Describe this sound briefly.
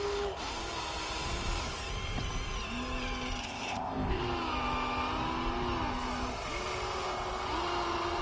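Small electric motors of a Huina RC excavator whining as its boom, arm and bucket move. The pitch steps up and down, holds, and glides as each movement starts and stops.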